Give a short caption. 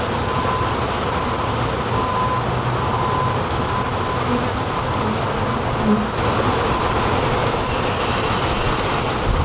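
Honey bees buzzing around an open hive box as bee-covered frames are handled, over a steady outdoor rumble.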